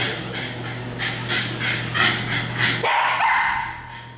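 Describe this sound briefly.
A dog barking at a trainer holding treats: demand barking. A quick run of short sharp barks.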